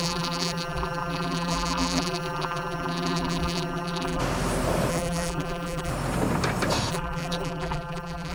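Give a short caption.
Drill rig's engine running steadily.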